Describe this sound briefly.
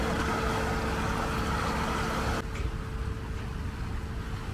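An engine drones steadily, one constant tone over a low rumble, mixed with the rush of river water churning around sandbags.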